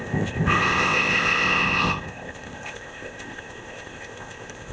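A scuba diver breathing through a regulator underwater: about a second in, an inhale lasting about a second and a half, a hissing draw with a few steady whistling tones. It is followed by quieter low rumbling water noise.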